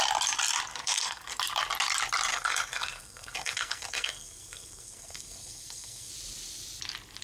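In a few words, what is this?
soda pouring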